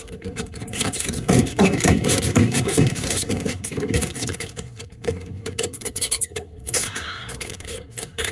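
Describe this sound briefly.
Irregular plastic knocks and scraping as a car's fuel pump module, float arm included, is worked by hand out of the fuel tank opening.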